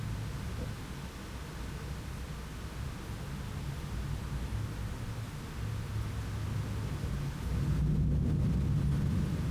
Distant Thunder
Stereo recording in a farm on iPhone SE with Zoom iQ5 and HandyRec. App.
ambience, farm, field-recording, hong-kong, nature, thunder